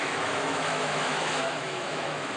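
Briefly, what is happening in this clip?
A pack of IMCA Modified dirt-track race cars running together, their V8 engines making a loud, steady drone that holds throughout.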